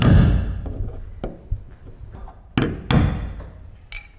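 A hammer tapping a steel punch against the Ford Transit's sheet-metal roof at a roof-rack mounting hole. Several sharp metallic strikes ring briefly: two at the start, two about three seconds in and a lighter one near the end. The taps bend the edge of the misaligned hole down so the bolt no longer touches it.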